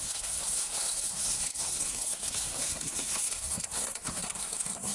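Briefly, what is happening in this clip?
A netful of pangas catfish thrashing at the surface, with continuous churning and splashing water and many sharp slaps as fish break the surface.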